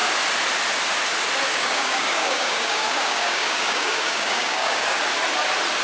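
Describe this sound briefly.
Waterfall rushing steadily into a rock pool: a constant, even roar of falling water.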